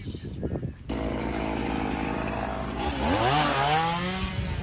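A small engine starts abruptly about a second in and runs steadily. About two seconds later it revs up sharply and holds the higher speed.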